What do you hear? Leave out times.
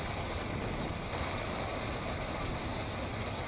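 Fast-flowing river water rushing, a steady loud noise with no let-up.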